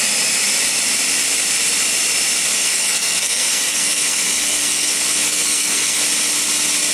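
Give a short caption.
Ninja countertop blender running steadily at full speed, blending ice cream and milk into a milkshake.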